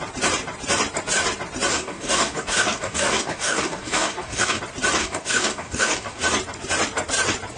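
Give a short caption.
Old Ruston Hornsby single-cylinder horizontal diesel engine running steadily under its big flywheel, with a slow, even beat of firing strokes. It is belt-driving a flour mill.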